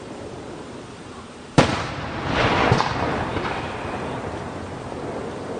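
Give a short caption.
Aerial fireworks shells.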